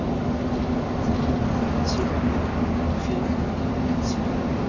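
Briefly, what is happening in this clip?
Inside a coach travelling at motorway speed: a steady engine and road drone with a low hum holding one pitch. Faint voices of passengers come through now and then.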